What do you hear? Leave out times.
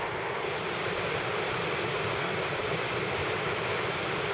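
Car cruising along a highway: steady rushing tyre and wind noise, with no engine pitch standing out.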